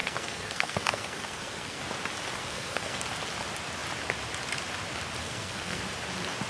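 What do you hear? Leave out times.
Steady rain falling, with scattered sharper drop hits through it.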